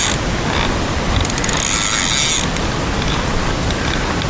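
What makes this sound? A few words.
fishing reel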